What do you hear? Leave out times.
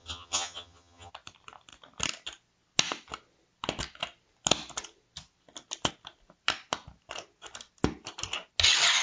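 LEGO bricks, plates and tiles being handled and pressed together by hand: a quick, irregular run of small plastic clicks and snaps.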